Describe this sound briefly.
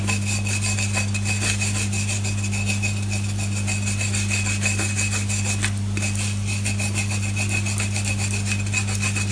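A bar of frozen white chocolate grated on a handheld stainless-steel grater: quick, repeated rasping strokes with a few short pauses, over a steady low hum.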